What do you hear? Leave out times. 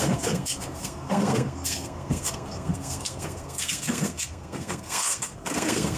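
A taped cardboard box being handled and opened with a knife: scattered taps, knocks and scrapes of cardboard and packing tape.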